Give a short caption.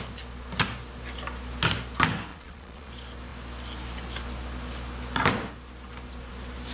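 Table saw running and ripping a board, its blade whine sagging slightly in pitch under load and rising again as the cut finishes.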